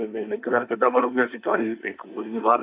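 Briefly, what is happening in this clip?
Only speech: a man talking continuously.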